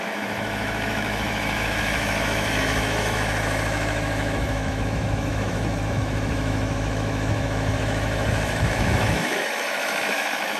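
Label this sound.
excavator engine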